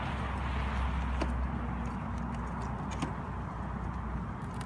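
Metal hive tool prying a honey frame loose between the wooden top bars of a beehive, with a few sharp clicks and cracks about one and a half seconds in, again around the middle, and once more near the end. A steady low rumble runs underneath.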